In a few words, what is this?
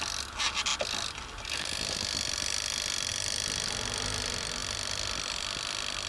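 control dial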